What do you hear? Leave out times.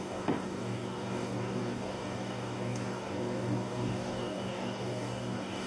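White poly maul striking a leather beveling tool into holster leather resting on a granite slab.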